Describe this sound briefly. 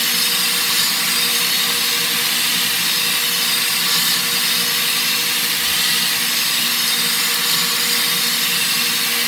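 Shop-made belt sander running, its abrasive belt grinding the cutting edge of a steel lawnmower blade. A steady grinding hiss over the motor's hum, with a few brief louder surges.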